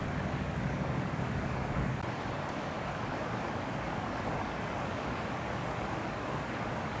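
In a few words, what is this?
ambient noise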